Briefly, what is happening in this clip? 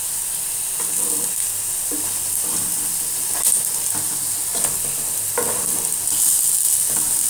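Food sizzling in hot oil in a pan, stirred with scraping strokes.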